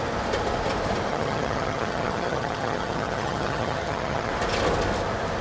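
1949 GMC half-ton pickup's original 228 cubic-inch inline-six running steadily as the truck drives along, mixed with road noise and a few light rattles.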